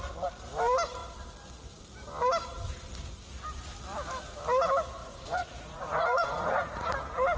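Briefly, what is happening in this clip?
A flock of Canada geese honking in many short overlapping calls.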